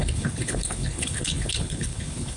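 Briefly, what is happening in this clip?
Russian Blue cat eating soft wet food from a plate, chewing and licking with a quick, irregular run of small wet clicks and smacks.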